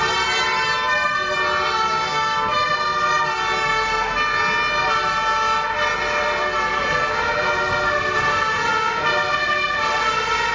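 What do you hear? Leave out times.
Two-tone sirens of emergency vehicles in a convoy, several overlapping high-low tones alternating, heard from inside a vehicle in the column.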